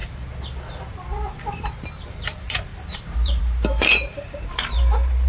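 Sharp metal clinks of steel T-handle wrenches knocking against a motorcycle's front disc brake caliper, a few times, the loudest about three and a half seconds in, with chickens clucking throughout.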